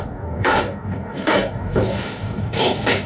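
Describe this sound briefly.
Light being switched on and off.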